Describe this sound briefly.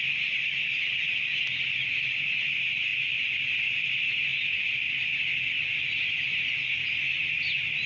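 A dense, steady chorus of peeping from thousands of young broiler chicks crowded on a shed floor, high-pitched and unbroken, with a low hum underneath.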